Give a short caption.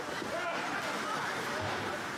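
Overlapping chatter of spectators in an ice rink's stands, several voices talking at once.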